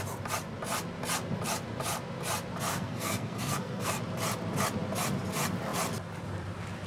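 Vegetables being grated on a hand-held metal box grater: a steady run of rasping strokes, about four a second, that stops about six seconds in. A few brief knocks follow near the end.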